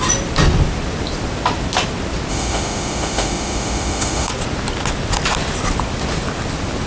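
A few scattered small clicks and soft rustles, with one much louder sharp click about four seconds in and a quick run of smaller clicks just after it.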